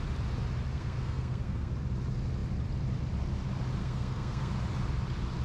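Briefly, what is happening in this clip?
A ship's engine droning steadily at a low, even pitch.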